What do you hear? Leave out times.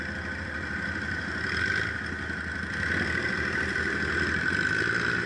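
Dune buggy engine running while driving on a rough dirt road, rising in pitch as it revs up a few times, with a steady high-pitched hum underneath.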